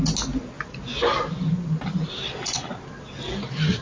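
A few faint, sharp clicks, spaced out over about three seconds, over very quiet room tone.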